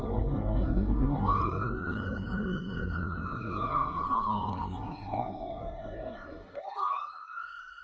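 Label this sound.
siren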